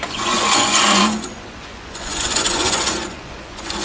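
Bandsaw mill blade scraping as its bandwheel is turned by hand to let the blade find its tracking. Three rasping swells, each a little over a second long.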